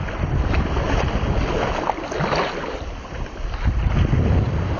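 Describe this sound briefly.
Wind and sea waves.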